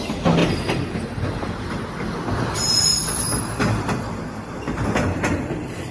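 Passenger train running along the track, heard from an open coach doorway: a steady rumble with paired clicks as the wheels cross rail joints, and a brief high wheel squeal about two and a half seconds in.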